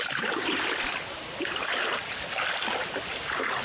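Water splashing and sloshing in repeated short bursts, about one a second.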